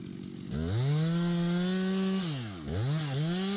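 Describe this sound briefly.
Stihl MS 362 C two-stroke chainsaw cutting into the trunk of a standing tree at full throttle. Its pitch wavers as the chain loads and unloads.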